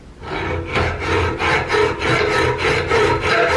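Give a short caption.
Hand filing on the steel jaw of a rusty antique adjustable wrench clamped in a vise: rhythmic back-and-forth scraping strokes in several runs with short pauses, as the crooked jaws are trued and the rust is taken off.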